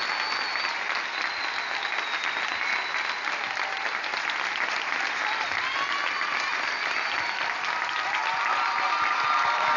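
A large theatre audience and cast applauding steadily with dense clapping, with voices calling out over it.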